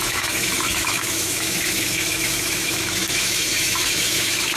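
Steady sizzling of food frying in a pan, with a few faint clicks.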